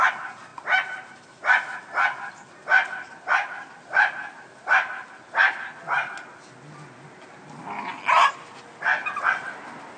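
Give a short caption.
A dog barking in play while the dogs wrestle.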